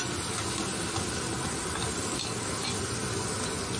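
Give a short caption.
Carrot chunks sizzling as they brown in a hot stainless steel pan: a steady frying hiss.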